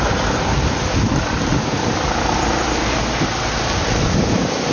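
Wind rumbling on the microphone over the low, steady sound of vehicles on the road.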